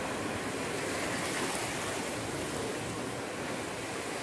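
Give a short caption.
Steady rushing noise of sea waves and wind, with no breaks or distinct events.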